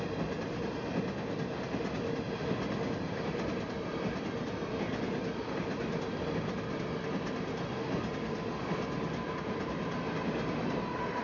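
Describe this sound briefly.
Empty covered hopper cars of a fast freight train rolling past.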